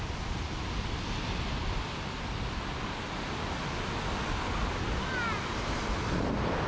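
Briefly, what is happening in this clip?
Ocean surf breaking on the shore, with wind rumbling on the microphone.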